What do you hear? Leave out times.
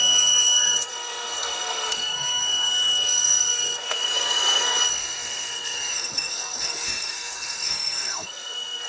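Woodworking power tools running in turn, with no speech.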